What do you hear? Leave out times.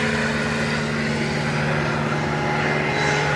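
Electric RC scale helicopter, a 600-size Roban HH-60 Jayhawk with a Scorpion motor, in flight: a steady whine from the motor and drivetrain over the whir of the rotor blades. The pitch wavers slightly, and the level eases and swells gently as it manoeuvres.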